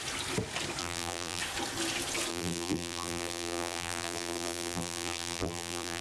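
Kitchen tap running into the sink while hands are washed under it, with a steady low hum through most of it and a few light knocks.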